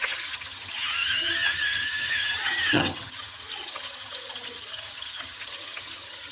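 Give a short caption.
Salmon fillets sizzling steadily as they fry in oil in a nonstick pan.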